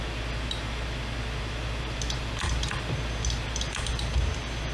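A few sharp clicks from a computer mouse and keyboard, mostly in the second half, over a steady low hum.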